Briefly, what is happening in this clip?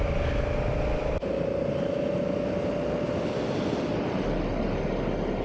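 Honda Africa Twin CRF1000L motorcycle cruising along a gravel road: the engine runs steadily under wind and tyre noise, with a steady tone through the first part.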